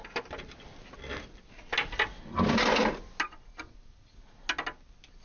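Light plastic clicks, taps and scrapes as a plastic grille is test-fitted against a hard plastic RC4WD Chevy Blazer scale truck body, with a longer, louder scrape about three seconds in.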